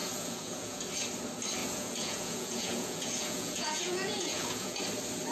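A spatula stirring and scraping a spiced tomato masala as it fries in a large metal kadai: a steady sizzle with irregular scrapes of the spatula against the pan.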